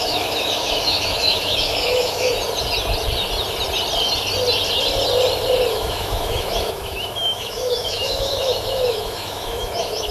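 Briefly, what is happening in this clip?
Dense chorus of many small songbirds singing continuously in overlapping chirps and trills, with a few lower, wavering calls now and then.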